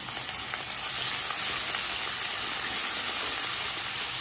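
Crushed ginger and garlic sizzling in hot oil in a steel kadai, stirred with a wooden spatula; the sizzle gets louder about a second in and then holds steady.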